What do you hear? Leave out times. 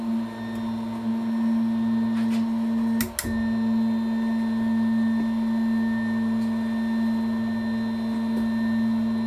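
Drill press knee's motorized drive running steadily with an even hum, moving the knee up or down.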